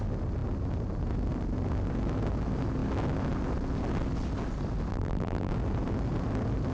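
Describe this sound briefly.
BMW HP2's 1170 cc boxer-twin engine running steadily.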